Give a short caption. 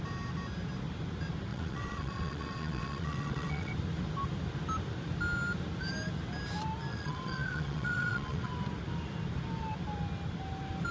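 Glider audio variometer tone wavering in pitch over a steady rush of airflow.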